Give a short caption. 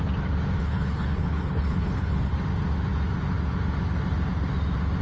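Heavy engine of an old off-road dump truck running as it moves.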